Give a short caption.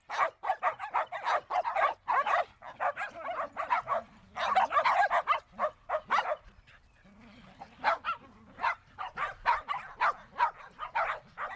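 A pack of five Shetland sheepdogs barking together, with rapid, overlapping sharp barks.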